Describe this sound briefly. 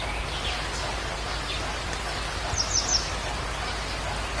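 Birds calling over a steady hiss.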